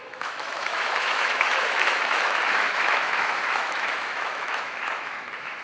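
Audience applauding: a dense clapping sound that starts suddenly, swells, then dies away near the end.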